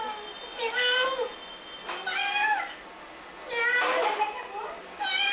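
A high-pitched voice making about five short, meow-like calls, one every second or so, each bending up and down in pitch.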